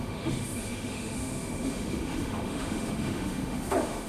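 A Thyssen passenger elevator, built in 2000, arriving at the landing and sliding its doors open, over a steady mechanical rumble with a thin high whine. A sharp click at the start and another near the end.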